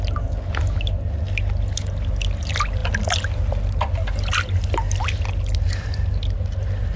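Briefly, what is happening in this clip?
Shallow seawater sloshing and splashing around wading legs and hands, over a steady low rumble.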